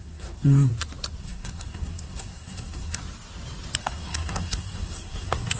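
A person eating with their mouth close to the microphone: irregular wet clicks and smacks of chewing, with a short hummed "mm" just under half a second in.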